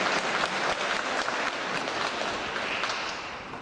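Congregation applauding, many hands clapping, with the clapping dying away near the end.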